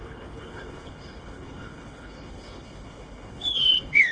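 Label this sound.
songbird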